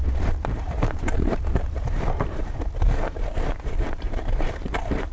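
Close-miked chewing of powdery frost ice: dense, irregular crunching with many sharp crackles.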